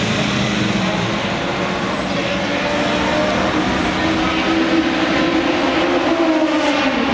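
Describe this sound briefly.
Classic Ferrari GT's V12 engine running at low speed as the car rolls slowly past.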